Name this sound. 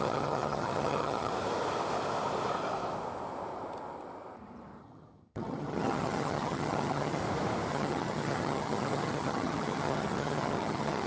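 train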